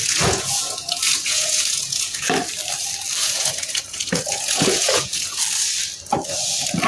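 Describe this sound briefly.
Thin plastic sheet crinkling and tearing as it is peeled away from a hardened straw-and-cement bird nest, with dry straw crackling as it is handled.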